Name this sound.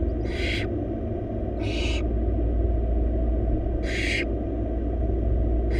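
barn owl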